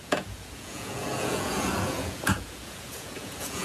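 A scoring stylus dragged down the groove of a scoring board, scraping as it presses a score line into designer series paper: two long strokes, with a couple of sharp clicks in between.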